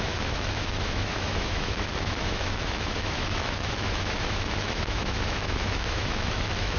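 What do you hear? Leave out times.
Empty soundtrack of a silent newsreel transfer: steady hiss with a low hum underneath, broken by a handful of sharp clicks.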